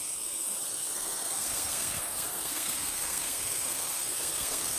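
Steady rush of a waterfall pouring into a shallow rock pool, close by.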